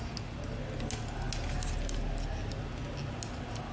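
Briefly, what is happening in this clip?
Plastic parts of an Optimus Prime transforming toy clicking and snapping as they are moved by hand, in irregular small clicks with a steady low hum underneath.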